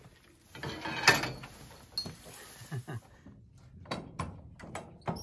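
Metal self-locking headlock stanchion clanking as a cow pulls her head free after the lock is released, loudest about a second in. Then footsteps about two a second on dirt, with a couple of bird chirps near the end.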